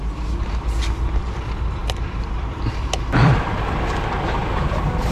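DAF truck's diesel engine idling with a steady low rumble, with a few sharp clicks and a brief rush of noise about three seconds in.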